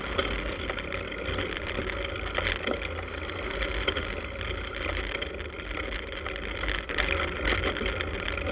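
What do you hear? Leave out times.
Wind rushing steadily over a bicycle-mounted camera's microphone while riding, with motorbike and car traffic close by.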